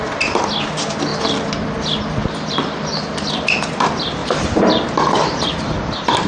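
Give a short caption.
Tennis ball struck by racquets and bouncing on a hard court during a rally.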